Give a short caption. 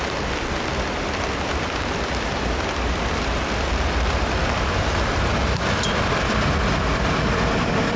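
Passenger train passing close by: an electric locomotive hauling the Venice-Simplon Orient Express's vintage blue-and-cream sleeping cars.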